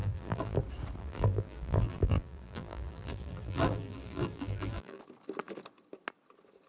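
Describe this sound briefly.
A screwdriver working screws out of a Weller soldering station's sheet-metal case, with scattered small metallic clicks, scrapes and clinks as the case is handled and opened.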